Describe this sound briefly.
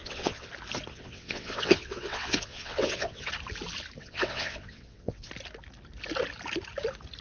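Stream water splashing and sloshing in irregular bursts, with scattered sharp splashes and knocks.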